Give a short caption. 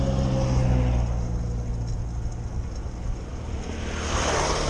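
Motor vehicles passing on a highway.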